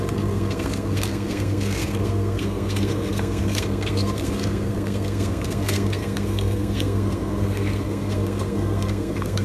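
Light crackles and rustles of fresh basil leaves and bread being handled and pressed together into a sandwich, as many small scattered ticks, over a steady low hum.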